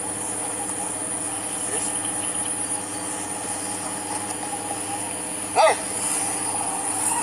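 A bird calls once, loudly, about five and a half seconds in: a quick run of down-curving notes. Behind it runs a steady high-pitched hum like insects.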